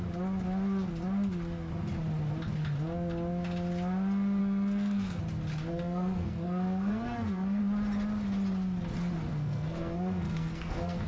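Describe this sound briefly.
Volvo 245 folkrace car's engine heard from inside the cabin, driven hard. Its revs rise and fall over and over as the car is pushed round a slippery track.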